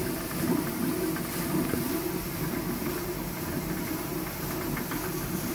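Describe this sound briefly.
Water-powered stone flour mill running.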